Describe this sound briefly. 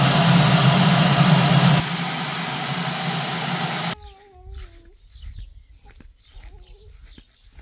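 Garden hose running water into a plastic bucket, a loud steady rush.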